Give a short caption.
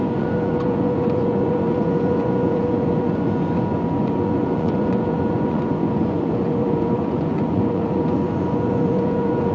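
Airbus A320 cabin noise on final approach with flaps extended: a steady rush of engine and airflow noise under a constant droning hum.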